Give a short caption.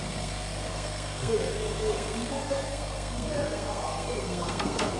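Steady low electrical hum of a laser machine's running equipment.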